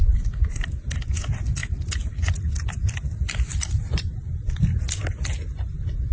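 A piglet chewing and smacking its mouth, heard as faint, irregular little crunches and clicks.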